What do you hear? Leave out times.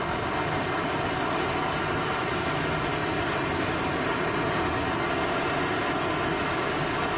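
Oxy-acetylene Fusewelder torch burning with a big neutral flame: a loud, steady rushing hiss, held on while a hardfacing rod is melted onto a preheated steel part.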